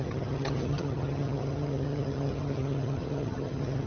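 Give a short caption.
Steady low hum of an open-front refrigerated display case's cooling machinery, with a few faint clicks.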